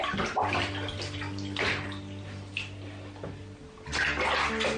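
Shallow bath water splashing and sloshing in a bathtub as a dachshund puppy stands and moves in it, held by a person's hands, in irregular small splashes.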